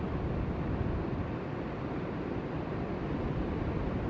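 Ocean surf breaking: a steady rushing noise of large waves and whitewater.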